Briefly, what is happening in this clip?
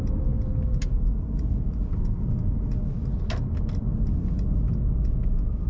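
Inside the cabin of a Mercedes-Benz C200 Coupé: its 1.5-litre turbocharged four-cylinder petrol engine and the tyre and road noise rumble steadily as the car slows down.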